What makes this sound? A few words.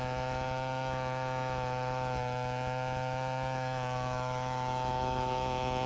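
chainsaw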